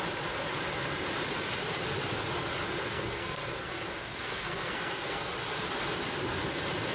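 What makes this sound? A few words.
sea waves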